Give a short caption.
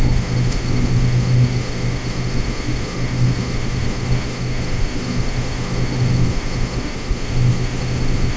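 Steady drone of a Beechcraft G58 Baron's twin six-cylinder Continental IO-550 engines and propellers on final approach, slowed to full-flap speed.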